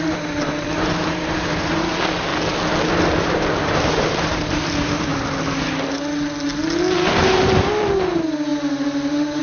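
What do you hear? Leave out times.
QAV250 miniquad's brushless motors and propellers whining, heard from on board, the pitch sagging and rising with the throttle.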